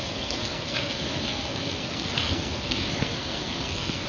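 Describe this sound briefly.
Steady rain falling on a wet tiled floor: an even hiss with scattered sharper ticks of single drops landing.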